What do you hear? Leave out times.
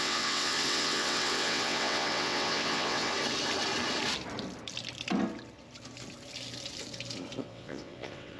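Water spraying hard and steadily from a hose's trigger spray gun, with a pump running behind it, at a grease-clogged drain line.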